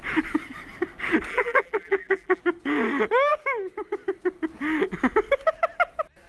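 A woman's startled shrieks: quick high-pitched yelps, about four a second, with a couple of longer cries in the middle that rise and fall in pitch, stopping shortly before the end.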